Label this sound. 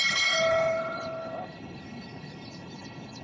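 metal object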